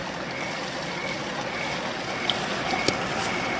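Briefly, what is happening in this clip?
Night-time street ambience: a steady background hiss.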